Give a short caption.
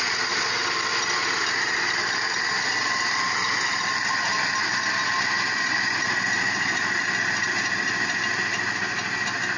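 Small engine of a walk-behind wheat reaper running steadily under load as its cutter bar mows standing wheat, with a steady high-pitched whine.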